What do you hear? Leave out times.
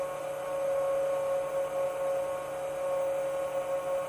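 Motors and propellers of a Chimera 7 long-range FPV quadcopter running at steady cruise throttle: a continuous whine whose pitch wavers only slightly, dipping briefly in loudness a few times.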